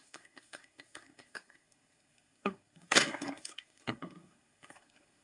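A run of light clicks, then a sharp knock about two and a half seconds in, a short louder scraping rustle and another knock a second later, made by something handled close to the microphone.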